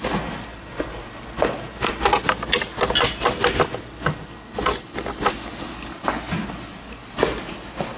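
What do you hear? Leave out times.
Scattered sharp clicks and knocks in a quiet room.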